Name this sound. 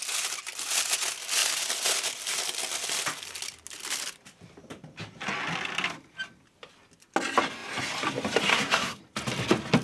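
aluminium foil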